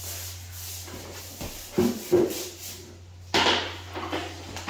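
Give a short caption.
Knocks and rubbing from hand staining work on a pine plank floor.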